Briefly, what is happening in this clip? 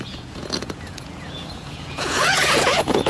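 Tent door zipper being pulled shut in two long zips.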